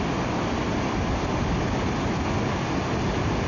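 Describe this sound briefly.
Ocean surf breaking, a steady noise without let-up, with wind buffeting the microphone.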